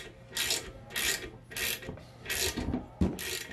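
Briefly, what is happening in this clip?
Hand ratchet swung back and forth, its pawl rasping over the teeth on each back-stroke, about eight strokes in a steady rhythm with a few dull knocks. It is drawing in the side bolts of a bolt-in sprag into a 727 transmission case.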